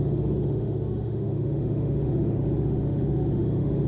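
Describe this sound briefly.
Steady drone of a Harvard trainer's Pratt & Whitney R-1340 nine-cylinder radial engine and propeller, heard from on board with air rushing past.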